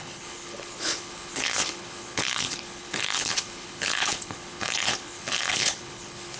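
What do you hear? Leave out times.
A deck of playing cards shuffled in the hands.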